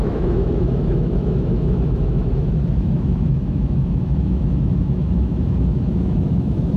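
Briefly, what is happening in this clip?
Mark VII AquaDri car-wash dryer blowers running, a loud steady rush of air with a low rumble, heard from inside the car as the water is blown off the glass.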